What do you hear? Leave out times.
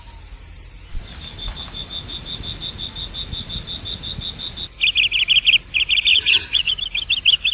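Small birds chirping in quick runs of short high notes, in bursts with gaps between them.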